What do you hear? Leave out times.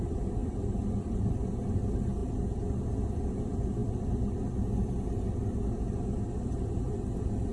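Steady low rumble of a car idling in park, with a faint steady hum under it.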